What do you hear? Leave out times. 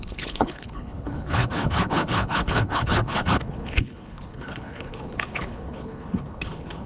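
Climbing a dead maple on rope and spikes: rubbing and scraping on bark.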